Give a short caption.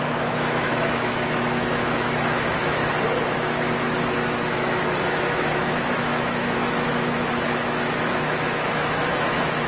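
Forrest Model 480 horizontal bandsaw running steadily while its blade slices a sheet off the bottom of a foam block: a continuous even whirring with a low hum under it that drops out briefly a few times.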